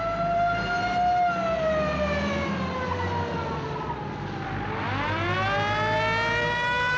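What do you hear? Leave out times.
Fire engine siren wailing.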